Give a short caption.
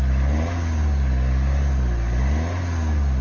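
Hyundai Santa Fe engine idling and being revved in repeated throttle blips, in two runs of about three rises and falls each, a quarter of a minute apart. The revving is done to check the alternator's charging output on a battery tester.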